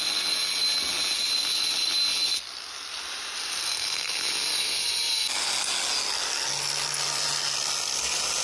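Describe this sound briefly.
Metalworking tool noise from fabricating a turbocharger mounting bracket.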